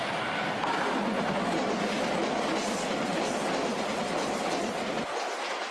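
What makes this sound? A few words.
passing train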